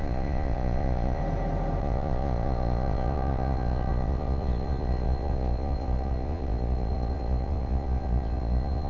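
GM-EMD GT26CW-2 diesel-electric locomotive idling, its two-stroke EMD 645 V16 diesel running steadily with a low, even throb. The throb becomes more pronounced in the second half.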